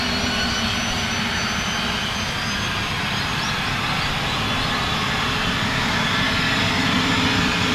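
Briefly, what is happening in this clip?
Cessna Citation business jet's twin rear-mounted turbofan engines running at low power as it taxis, a steady whine of several high tones over a low rumble.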